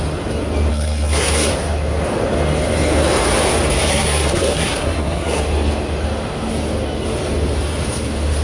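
Freight train of autorack cars rolling slowly past, a steady rumble of steel wheels on the rails, with a brief louder clatter about a second in.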